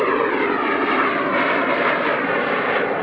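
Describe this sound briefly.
Turbine engine of a model Gloster Javelin jet running at take-off power: a loud, steady rushing hiss with a thin high whine, its tone sweeping down as the jet passes.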